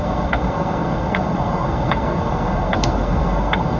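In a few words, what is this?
turn signal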